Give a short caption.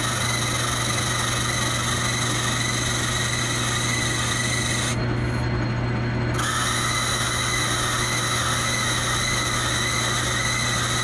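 Logan 10-inch metal lathe running and turning down a brass rod.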